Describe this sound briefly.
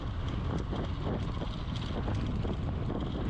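Wind buffeting the microphone of a camera on a moving bicycle: a loud, steady, mostly low noise with no tone.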